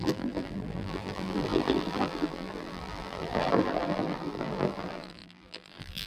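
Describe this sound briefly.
An electric mountain bike descending a rough dirt trail: wind buffeting the action-camera microphone over the rumble of the tyres, with frequent knocks and rattles from the bike.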